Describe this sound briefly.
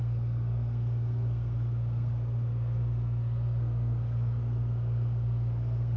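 A steady low hum that does not change, drowning out any sound of the cats eating.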